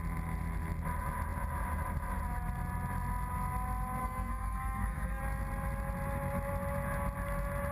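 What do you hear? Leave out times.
ATV engine running steadily while riding along at road speed, with a whine that slowly rises and falls in pitch.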